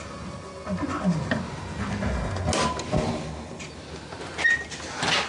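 A sharp switch click about three seconds in as the shop's overhead lights are switched off, followed by a few softer knocks and shuffling.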